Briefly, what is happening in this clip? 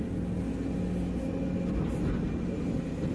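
Excavator diesel engine running steadily, heard from inside the cab, as the hydraulics work the boom, bucket and thumb. A few faint knocks of stumps and brush being grabbed and shifted.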